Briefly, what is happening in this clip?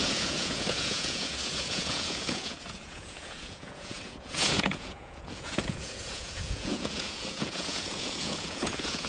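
Snowcaster wheeled snow pusher's 36-inch blade scraping along a concrete sidewalk through a thin layer of snow as it is pushed on its wheels, with a few short breaks.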